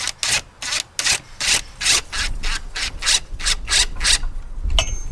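Hand ratchet wrench with a 12 mm socket tightening a drive-belt tensioner's adjuster bolt, taking the belt up to tension. Each stroke gives a short rasp of ratchet clicks, about four strokes a second, stopping about four seconds in. A low rumble builds in the second half, and there is a single sharp click near the end.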